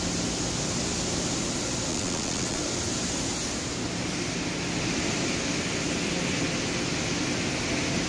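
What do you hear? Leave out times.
Coffee threshing mill's machinery and dust-extraction fans running.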